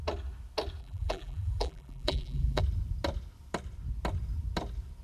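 Hammer driving a nail into sawmilled cedar framing lumber: about eleven evenly spaced strikes, roughly two a second.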